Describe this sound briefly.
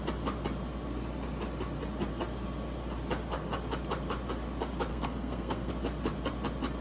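Felting needle jabbing again and again through wool into a foam pad: a fast, irregular run of faint, soft ticks.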